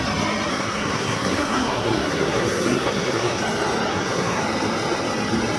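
Hose-fed gas torch burning with a steady hiss as it is passed over a plucked chicken to singe off the remaining hairs.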